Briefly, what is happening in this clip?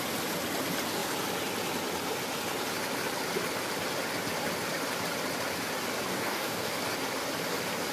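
Rocky mountain stream rushing over small cascades.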